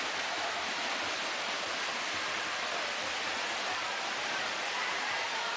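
Swimmers' front-crawl arm strokes and kicks splashing in a pool, a steady wash of churning water.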